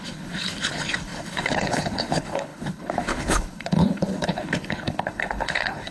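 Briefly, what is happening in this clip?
Hands working stiff electrical wires through a plastic floodlight base plate: irregular scraping, rustling and small plastic clicks and knocks, over a faint steady hum.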